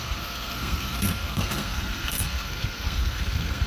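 Half-dollar coins clinking against each other on a K'nex coin pusher: a sharp metallic clink about a second in, a second soon after, and a quick double clink a little past two seconds.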